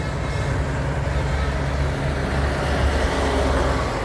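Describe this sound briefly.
Heavy diesel trucks towing race-boat trailers pass slowly, their engines droning low.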